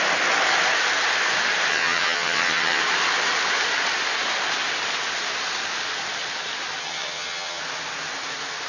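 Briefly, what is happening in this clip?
Lionel O-gauge model train, a diesel locomotive hauling coal hoppers, rolling around a loop of track with a steady hissing rumble of wheels on rail.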